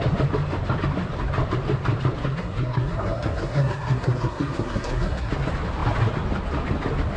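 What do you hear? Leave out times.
Pedal boat under way: its paddle wheel churning and splashing the water in a steady run, with many small clicks and knocks from the mechanism.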